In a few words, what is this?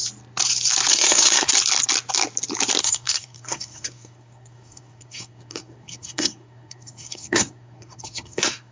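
card pack wrapper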